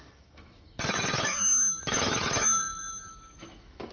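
Telephone bell ringing twice, each ring about a second long, the first starting about a second in and the second fading away.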